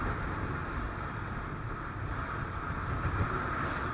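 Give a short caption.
Royal Enfield Bullet 350 motorcycle riding at highway speed: steady wind rush over the camera's microphone mixed with engine and road noise.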